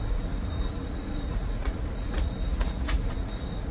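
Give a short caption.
Stiff Panini Prizm football trading cards being flipped through by hand, each card clicking sharply as it is snapped against the stack. There are about ten clicks at irregular intervals, over a faint steady hum.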